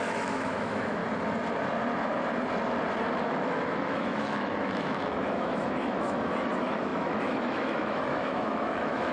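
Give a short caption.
A pack of WISSOTA Street Stock race cars running at racing speed, their V8 engines making a loud, continuous drone. It swells and fades several times as cars pass close by.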